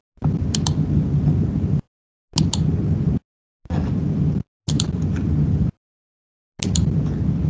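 Computer mouse clicking, mostly in quick pairs a couple of seconds apart, over a low hum that cuts in and out in chunks as the video call's audio gates on and off.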